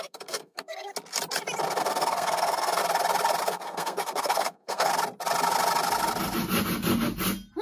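Hand saw cutting into the top of a wooden axe handle to widen the kerf for the wedge: a few short strokes, then quick steady back-and-forth sawing for several seconds, broken by a brief pause about four and a half seconds in. Near the end comes a short ringing tone that rises and falls in pitch, then a single knock.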